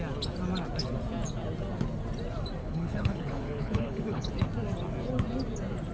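A basketball bouncing on an outdoor hard court during play: irregular short thumps as it is dribbled and passed, the sharpest a little after five seconds in, over the continuous chatter of a watching crowd.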